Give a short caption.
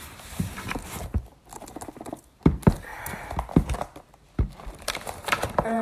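Hands working the tight lid off an iPad Pro box: a run of knocks, taps and scraping cardboard and plastic, with short pauses between.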